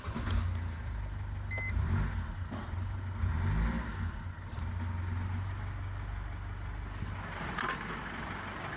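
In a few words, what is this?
diesel engine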